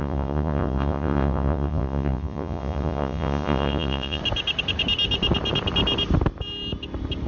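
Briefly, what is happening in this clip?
A KTM RC sport motorcycle being ridden.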